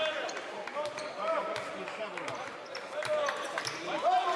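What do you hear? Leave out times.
Basketball game sounds echoing in a large hall: sneakers squeaking on the hardwood court, the ball bouncing, and players' shouts.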